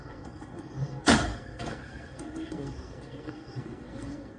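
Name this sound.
pigeon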